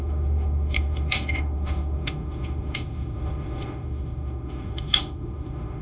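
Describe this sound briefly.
Sharp metal clicks from a Leatherman multi-tool being handled.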